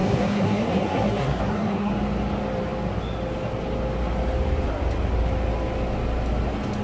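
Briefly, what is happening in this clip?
Metro train and platform noise: the steady hum of a train standing at the platform.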